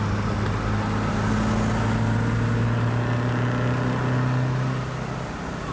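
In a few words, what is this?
diesel truck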